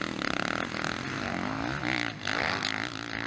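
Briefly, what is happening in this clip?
Motocross bike engines revving hard and backing off over and over, their pitch rising and falling as riders work through a corner and over a jump.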